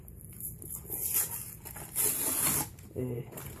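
Rustling and scraping of a cardboard lure package being handled, in two short bursts. A brief murmur of voice comes near the end.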